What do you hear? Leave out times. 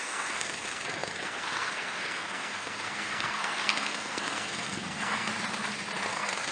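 Riding a surface ski lift (a pole-and-platter tow): a steady hiss of snow sliding under the rider as they are towed uphill.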